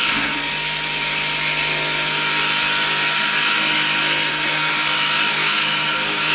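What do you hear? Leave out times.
DeWalt jigsaw running steadily at speed, its blade cutting down through the wooden panel of an aquarium canopy; she thinks the blade went through a nail in the wood.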